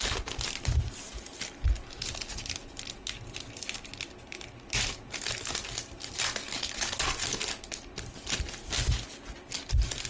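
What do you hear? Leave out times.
Foil trading-card pack wrappers being torn open and crinkled by hand, an irregular run of crackles and tears with occasional soft low knocks. The packs are stubborn to open.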